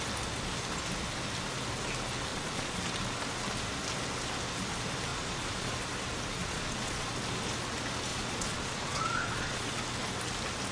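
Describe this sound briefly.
Steady rain falling.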